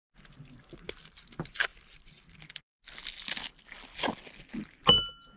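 Scattered crisp crunching and tearing noises, a few at a time. About four and a half seconds in there is one sharp clink that rings on briefly with a clear tone.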